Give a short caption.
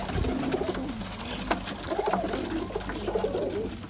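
Several domestic pigeons cooing in a loft, their low wavering coos overlapping and repeating.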